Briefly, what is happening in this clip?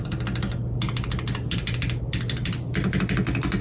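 Typing on a Mercutio 40% mechanical keyboard with lubed Gateron Yellow KS-3 linear switches and blank ABS keycaps, in a bare FR4 plate-and-bottom sandwich with no foam: fast runs of keystrokes.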